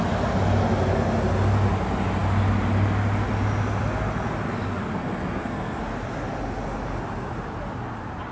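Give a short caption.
Street traffic: a motor vehicle's engine hums low and steady close by.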